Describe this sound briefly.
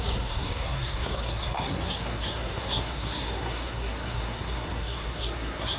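Songbirds chirping and singing.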